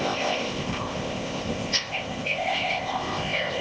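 Steady rush of river water pouring over rocks and a broken weir, with indistinct voices faintly in the background.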